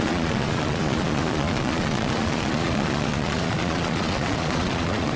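A whole fireworks show's shells going off at once in one continuous, very loud roar of bursts and crackle, with no gaps between explosions. It is the sound of a malfunction that set off the entire display together.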